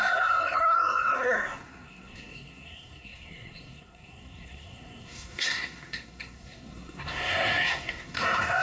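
A rooster crowing twice: a long crow at the start that drops in pitch as it ends, and a second crow near the end. Shortly before the second crow comes a brief breathy rush of noise.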